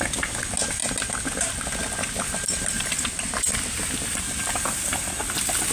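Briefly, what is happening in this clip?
Liquid simmering and bubbling in a steaming pan on a wood-fired clay stove.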